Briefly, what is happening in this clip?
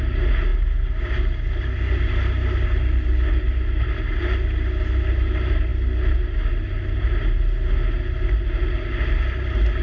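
Motorboat engine running steadily under way, a heavy low rumble with a steady hum, with wind buffeting the microphone.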